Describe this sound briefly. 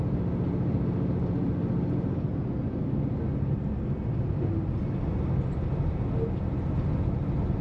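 Inside a KiHa 261 series diesel express railcar running at speed: a steady rumble of wheels on rail under the diesel engine's hum.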